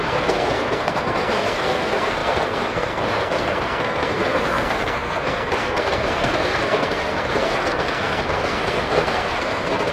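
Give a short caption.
Steady riding noise from a Honda CB150R motorcycle under way.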